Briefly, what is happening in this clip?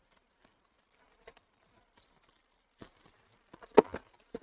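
Foil trading-card packs and a plastic-wrapped card box being handled: scattered faint taps and crinkles.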